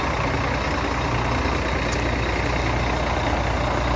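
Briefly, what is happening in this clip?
Scania truck's diesel engine idling steadily.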